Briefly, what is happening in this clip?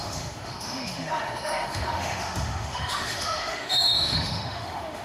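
Crowd in an echoing school gym talking and calling out during a basketball game, with the basketball bouncing on the hardwood court.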